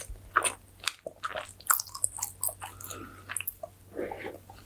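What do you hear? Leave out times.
Close-miked eating sounds: a person chewing with her mouth closed.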